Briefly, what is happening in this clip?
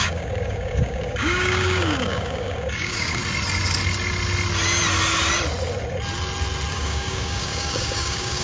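Electric motors and plastic gearboxes of a Huina radio-controlled toy excavator whirring as it swings its cab and moves its boom, arm and bucket.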